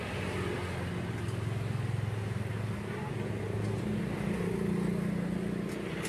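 A motor vehicle's engine running close by, rising in pitch and loudness about four to five seconds in, over street traffic noise. A few light clicks of a metal spatula on a flat griddle.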